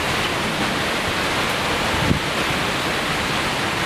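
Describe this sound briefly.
Heavy rain pouring down steadily in a downpour, with a few sharp knocks.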